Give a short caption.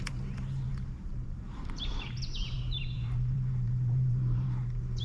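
Birds in the mangroves calling in two short runs of falling notes, over a steady low hum.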